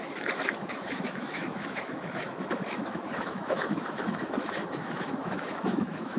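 Harbour Air DHC-3T Turbo Otter floatplane's turboprop engine running as it taxis on the water, heard from a distance as a steady engine noise with open-air ambience.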